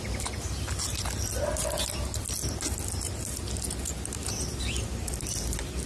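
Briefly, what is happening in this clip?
Clicks, metallic scrapes and squelches of a tin of wet cat food being handled and its food spooned onto a plastic dish, over a low steady rumble that cuts out abruptly a few times.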